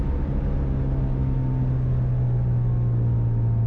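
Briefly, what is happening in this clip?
Naturally aspirated H2B-swapped Honda Civic EG four-cylinder engine heard from inside the cabin while driving.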